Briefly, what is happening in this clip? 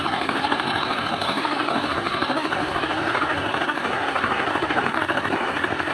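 Diesel engine of a wooden river boat running steadily with a rapid, even knocking beat.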